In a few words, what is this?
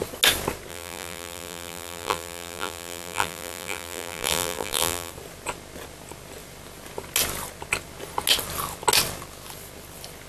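plastic packaging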